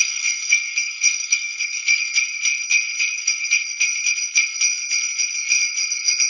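Sleigh bells jingling in a steady, even rhythm, about four or five shakes a second.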